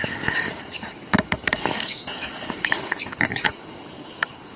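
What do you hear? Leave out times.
Small birds chirping over a low background.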